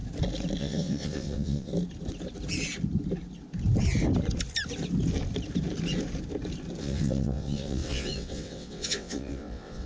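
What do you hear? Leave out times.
Small finches at a platform feeder, mostly American goldfinches, give short high chirps and chips several times. Under them runs close, irregular low rustling and bumping of birds pecking and shuffling in the seed right by the microphone.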